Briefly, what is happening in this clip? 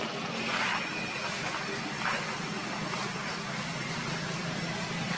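Steady outdoor background hiss with a low, engine-like hum, broken by a few short crackles.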